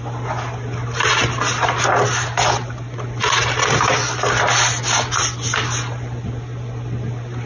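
Paper pages of a paperback picture book being turned and smoothed flat by hand: a few soft flicks and rustles, with a faint low hum underneath.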